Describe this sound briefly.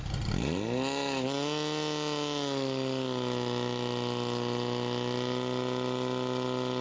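Knocks and clatter as suction hoses are coupled to a portable fire pump.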